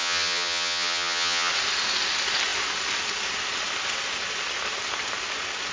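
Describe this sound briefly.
Turkey bacon sizzling on a hot cast iron Dutch oven lid flipped over as a griddle.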